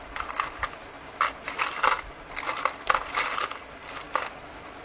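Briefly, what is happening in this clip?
Hands handling a small idol's crown and dress.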